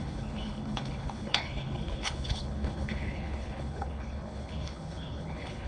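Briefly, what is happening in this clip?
Small birds chirping in short calls in the background, over a steady low hum. A few light clicks come from the plastic stir stick against the cup and bottle as epoxy resin is scraped out into the cup.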